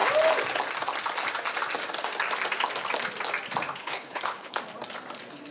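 Audience applauding, loudest at the start and thinning out gradually.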